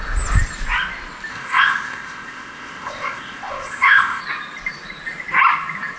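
Boar-hunting dogs barking, four short sharp barks spaced a second or more apart, the last two the loudest.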